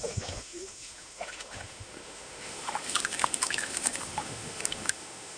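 Shallow water sloshing and trickling around someone wading, with a quick run of small splashes and drips from about two and a half seconds in.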